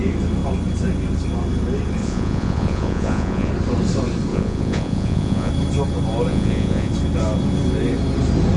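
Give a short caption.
Interior sound of a Volvo B6LE single-deck bus under way.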